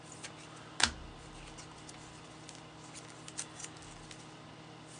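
Trading cards and their packaging being handled on a tabletop: a few small clicks and ticks, with one sharp knock about a second in.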